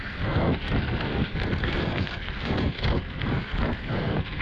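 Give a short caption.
Mountain bike rolling along a dirt trail: tyres on loose dirt and the bike rattling over small bumps, with wind noise on the microphone.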